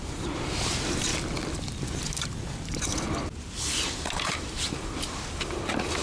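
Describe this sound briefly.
Soft handling noises of ice-fishing gear: scattered light clicks and brief rustles as a baited line and reel are worked over the hole and a bucket of tackle is rummaged.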